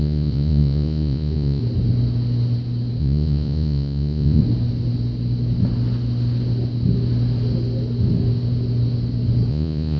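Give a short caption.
Steady low hum on two even tones, with faint scattered clicks and knocks from handling the camera.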